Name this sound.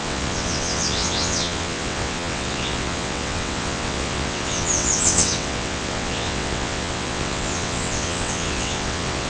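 songbird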